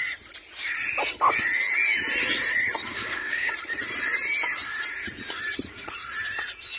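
Little black cormorant chicks begging at the nest, a run of short repeated calls about once or twice a second as they gape at the adult for food, over a steady high-pitched hiss.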